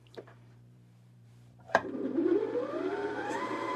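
Janome JW8100 sewing machine's motor winding a bobbin, started from the foot pedal. About two seconds in there is a click, then the motor's whine ramps up in pitch for a second or so and levels off into a steady whine.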